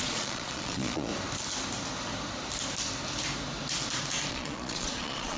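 Foil wrapper of a Pokémon card booster pack crinkling and rustling as it is cut open with scissors and pulled apart, with one louder knock a little under a second in.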